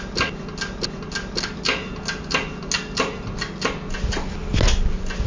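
Shop press being worked to push a part onto a crankshaft: a steady run of sharp ticks, about three a second, then one loud sharp knock about four and a half seconds in.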